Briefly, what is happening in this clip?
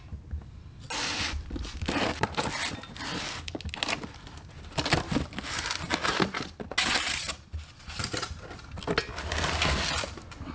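Cardboard jack-stand boxes being slit, torn open and rustled, with scraping and the clinks and clanks of steel ratchet jack stands being handled and set down.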